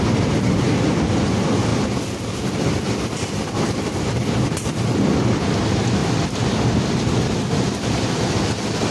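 Heavy rain and strong wind of a rainstorm: a steady, even hiss with a low rumble underneath.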